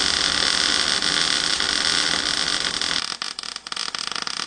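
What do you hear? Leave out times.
Wire-feed welder arc laying a bead on steel.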